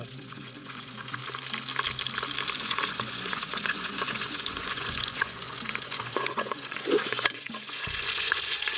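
Pieces of softshell turtle meat sizzling and crackling in hot oil in a pan, just after being added.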